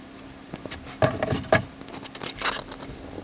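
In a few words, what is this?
wire handling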